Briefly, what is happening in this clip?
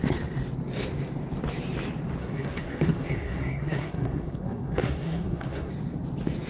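Footsteps on rock and grass, scattered irregular steps and scuffs over a steady low background noise.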